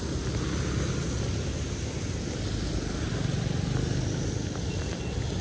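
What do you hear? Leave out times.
Steady rumble of riding along a wet street in the rain: vehicle and road noise with wind on the microphone, no single event standing out.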